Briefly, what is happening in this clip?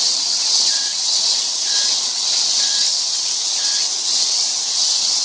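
Steady, high-pitched hiss of cicadas singing in chorus.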